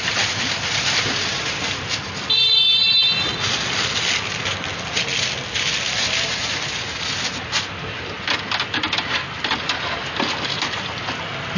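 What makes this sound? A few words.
kitchen utensils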